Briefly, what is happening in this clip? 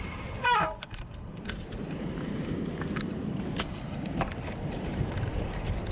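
Wind buffeting the microphone of a moving bicycle over a steady low road rumble.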